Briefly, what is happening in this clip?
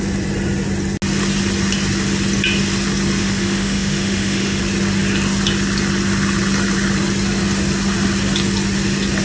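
Akara, balls of blended bean batter, deep-frying in hot oil in a pan, with a steady sizzle and a steady low hum underneath.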